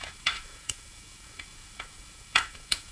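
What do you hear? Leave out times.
Ratchet with a 10 mm socket on an extension, clicking as it is worked on a cylinder head bolt of a Honda VFR800 engine.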